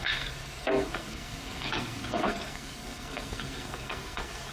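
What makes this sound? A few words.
glassware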